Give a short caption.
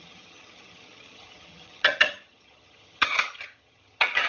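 A wooden spatula scraping canned mackerel in tomato sauce out of a metal tin into a non-stick frying pan.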